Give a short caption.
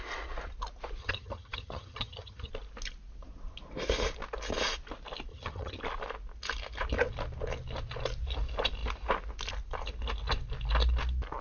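Close-miked chewing of a mouthful of grilled eel over rice with diced fried egg, a dense run of small wet mouth clicks and smacks.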